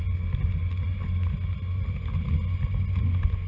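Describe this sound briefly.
Sound modules of radio-controlled model trucks.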